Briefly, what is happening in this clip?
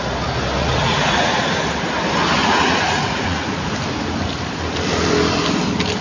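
Road traffic: a white passenger van drives past.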